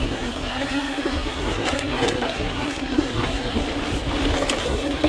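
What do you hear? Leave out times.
Hardtail mountain bike ridden down a dirt trail: tyres rumbling over the ground and the bike rattling and clicking over bumps.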